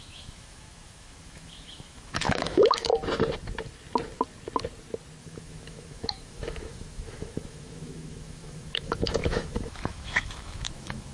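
Action camera being dipped into a swimming pool and lifted out again: a burst of splashing and crackling knocks against the camera about two seconds in, scattered clicks while it is under water, and a second burst of splashing around nine seconds in.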